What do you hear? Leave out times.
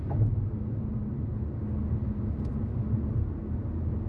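A car driving at highway speed: a steady low rumble of engine and tyre noise on the road.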